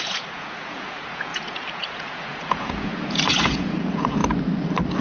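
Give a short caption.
Water trickling from a plastic bottle into a measuring cup and onto dry rice in a steel pot.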